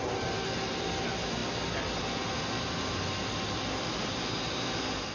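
Oil mist collector on a CNC lathe running: a steady rush of air with a few faint steady tones under it. The sound cuts off suddenly near the end.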